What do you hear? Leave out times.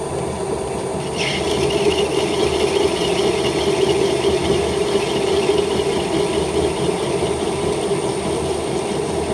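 Atlas 10-inch metal lathe running steadily while a tool turns down the head of a steel carriage bolt.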